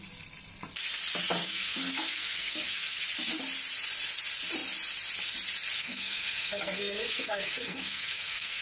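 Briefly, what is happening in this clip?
Masala-stuffed green capsicums sizzling in hot oil in a pan, frying until they soften, with a steel spatula scraping and knocking as it turns them.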